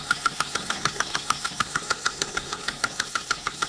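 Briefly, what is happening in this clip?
A circa-1957 Wilesco toy steam engine running steadily.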